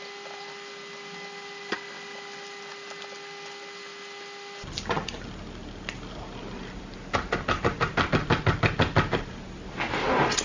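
A faint steady hum with an occasional click. Then, past the middle, a rapid run of about a dozen light knocks, some six a second, from a filled silicone gummy-bear mold being tapped on a stone countertop to settle the yogurt. A couple of louder knocks and rustles come near the end.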